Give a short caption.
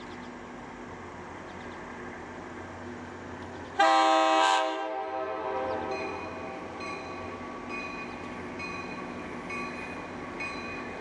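An EMD GP40PH-2 diesel locomotive approaching with a steady low engine rumble.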